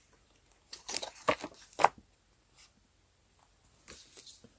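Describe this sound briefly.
Stiff paper photo cards being handled and flipped through.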